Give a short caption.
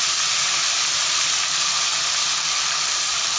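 Coarsely ground onion sizzling in hot oil with whole spices in an aluminium pressure-cooker pan, as it fries to lose its raw smell; a steel spatula scrapes and taps the pan a few times as it is stirred.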